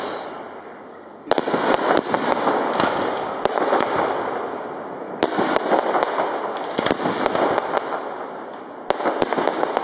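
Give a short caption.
Aerial fireworks display.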